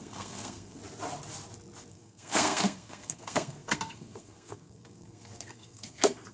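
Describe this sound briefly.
Thin plastic bag crinkling and rustling in irregular bursts, with sharp crackles, as it is torn open and pulled off a projector.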